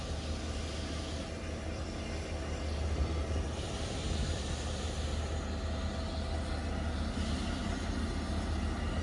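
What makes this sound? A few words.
diesel locomotive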